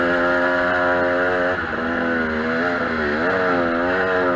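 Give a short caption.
Dirt bike engine, heard from on the bike, revving up and down over a rough trail, its pitch rising and falling with the throttle.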